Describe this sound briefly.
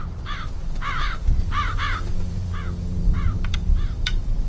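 Crows cawing over and over, with short harsh calls often in quick pairs, over a low steady rumble.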